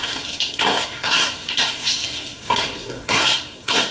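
A spoon stirring diced frozen onion, celery and bell pepper in melted butter in a stainless-steel pot, scraping against the pot in about seven short strokes.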